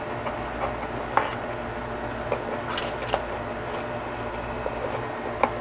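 A conure's beak chewing and tearing at a cardboard box: irregular clicks and crunches, the loudest about one and a half seconds in, over a steady hiss.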